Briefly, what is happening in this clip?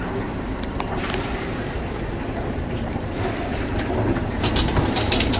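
Sailing yacht's inboard diesel engine running with a steady low rumble while manoeuvring into a berth.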